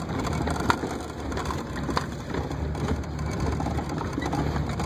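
Vehicle cabin noise while driving on a rough sandy track: a steady low engine rumble under a rattling, crunching noise, with a few sharp knocks as the vehicle bounces.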